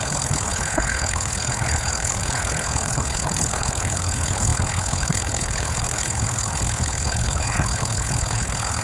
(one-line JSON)
{"title": "Tempelhofer Feld, Berlin - wind wheel", "date": "2013-12-27 12:30:00", "description": "improvised wind wheel turning and clicking in a fresh wind from south west\n(PCM D50)", "latitude": "52.47", "longitude": "13.42", "altitude": "51", "timezone": "Europe/Berlin"}